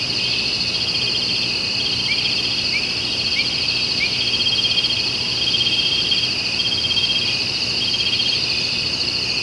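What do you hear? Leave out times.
Steady high-pitched chorus of night insects at a waterhole.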